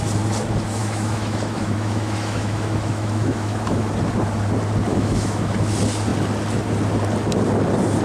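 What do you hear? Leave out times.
Motorboat engine running steadily with a low, even hum, with wind buffeting the microphone and water rushing past the hull.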